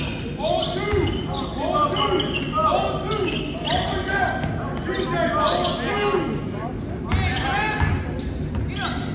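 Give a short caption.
Basketball being dribbled and bounced on a hardwood gym floor during play, with players' and spectators' voices carrying through the large gym.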